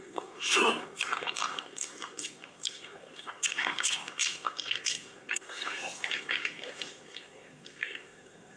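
A plastic spoon scooping soft, icy homemade ice cream from a small plastic ice cream maker cup, making a run of irregular crunches and clicks.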